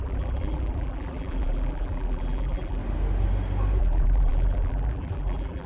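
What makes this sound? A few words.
tram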